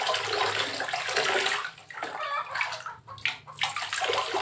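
Water poured from a plastic dipper splashing over a plastic dome CCTV camera and onto the floor below. The pour breaks off twice in the middle, about two seconds in and again a second later, then runs on.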